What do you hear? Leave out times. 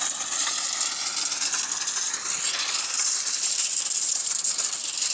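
Ford 4000 tractor's diesel engine running steadily under load as it pulls a hay rake through cut hay.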